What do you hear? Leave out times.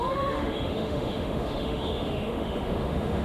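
Songbirds chirping over a steady low rushing background from the steam locomotive Hoya drawing closer at a distance.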